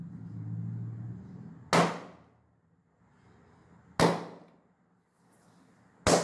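Three latex balloons popped one after another with a needle, each a single sharp bang about two seconds apart. The balloons are being burst inside set chocolate shells to free the cups.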